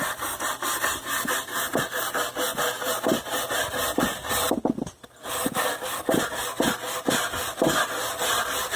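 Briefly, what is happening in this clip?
Hand-held wire brush scrubbing fast back and forth over the charred surface of a shou sugi ban–burnt oak chair seat, scouring off the loose char to bring out the grain.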